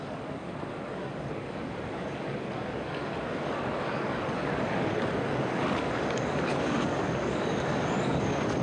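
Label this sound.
crowd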